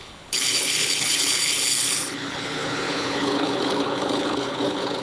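Electric bench grinder grinding shell: a harsh, high grinding sound starts suddenly about half a second in and lasts about two seconds, then the grinder keeps running more quietly.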